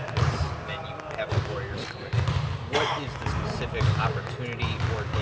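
Basketballs bouncing on a gym court in the background, uneven low thuds about once or twice a second, under a faint voice.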